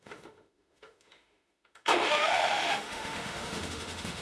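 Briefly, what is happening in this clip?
Kohler Magnum 12 single-cylinder engine on a Wheel Horse garden tractor starting on the key.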